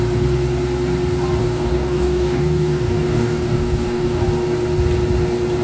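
Steady electrical hum with one constant tone over a low rumble, with a few faint clicks scattered through it.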